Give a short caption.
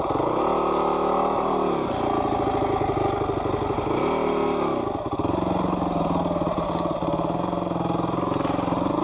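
Yamaha WR250F dirt bike's 250 cc four-stroke single-cylinder engine running, revving up and down over and over as it picks its way over rocks at low speed.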